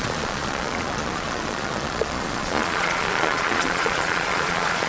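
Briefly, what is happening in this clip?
Battered chicken pieces deep-frying in a large pot of hot oil: a steady sizzle of bubbling oil.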